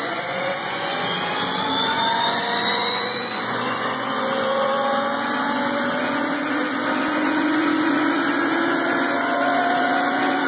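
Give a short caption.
Honeywell AGT1500 gas turbine of an M1 Abrams tank starting up.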